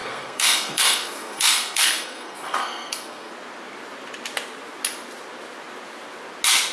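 Sharp metallic clicks in pairs about half a second apart, three loud pairs with a few fainter clicks between, typical of a click-type torque wrench breaking as cast-iron cylinder-head bolts reach 70 ft-lb on a 440 Mopar big-block.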